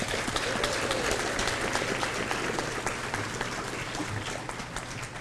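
Audience applauding, a dense patter of many hand claps that slowly fades away.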